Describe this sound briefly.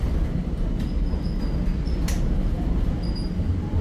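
Light-rail car running, heard from inside.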